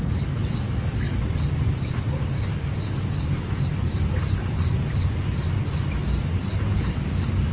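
A cricket chirping steadily, a short high chirp about three times a second, over a steady low rumble.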